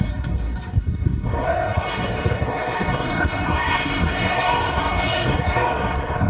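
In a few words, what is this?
train horn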